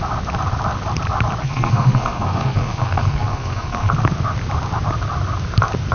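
Muffled underwater noise picked up by a compact camera inside a soft plastic waterproof case: a constant low rumble with many scattered small clicks and crackles.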